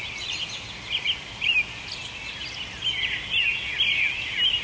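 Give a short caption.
A dense chorus of wild songbirds, many short chirps and quick down-slurred notes overlapping without a break, over a steady low background rumble.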